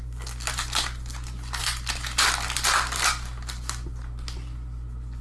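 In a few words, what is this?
plastic crinkling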